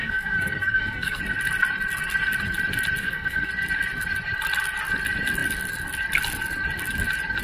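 A bicycle riding fast on a concrete path: uneven wind rumble on the microphone and road noise, under a steady high whine that holds one pitch throughout.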